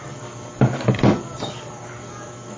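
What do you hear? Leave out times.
A few sharp clicks and knocks of parts being handled.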